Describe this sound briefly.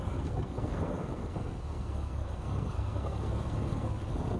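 Benelli TRK502X's parallel-twin engine running under light throttle on a gravel dirt road, its note shifting up and down as the rider works the throttle, with wind noise on the microphone.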